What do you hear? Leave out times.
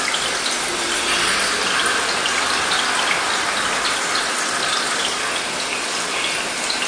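Aquarium water trickling and bubbling steadily, with many fine crackles.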